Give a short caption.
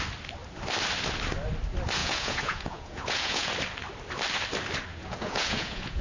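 Whips cracking over and over.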